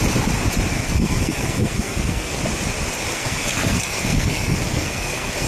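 Shallow waves washing in over a sandy beach, a steady rushing wash of water, with wind buffeting the microphone.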